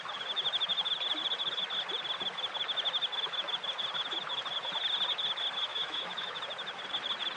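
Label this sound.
cricket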